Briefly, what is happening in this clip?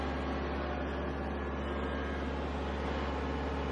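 Kubota L4701 tractor's four-cylinder diesel engine running steadily under load while skidding a log, heard up close from the tractor.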